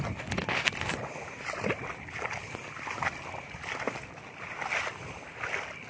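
Footsteps wading and squelching through a flooded rice paddy. The splashing strokes come irregularly, about one every half-second to second.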